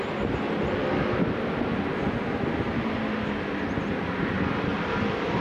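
Historic racing motorcycle engine running hard up the hill climb, its pitch rising and falling as the rider works the throttle and gears.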